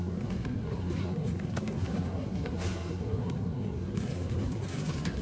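Steady low hum of supermarket background noise, with light clicks. From about four seconds in, a plastic rustle as a shrink-wrapped multipack of milk bottles is taken off the shelf.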